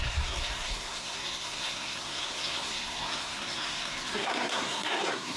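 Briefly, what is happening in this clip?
Food sizzling steadily in a frying pan on the stove, with a few louder clatters of the pan or utensil.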